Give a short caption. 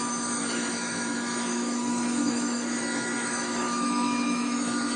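A 12 V car-wiper DC gear motor switches on and runs with a steady hum, driving the wiper bar by chain across a solar panel. The small 12 V windscreen-washer pump runs along with it, spraying water during the clockwise stroke.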